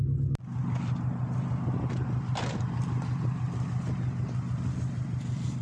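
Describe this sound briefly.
Straight-piped Subaru Impreza WRX's turbocharged flat-four running with a steady, deep exhaust rumble.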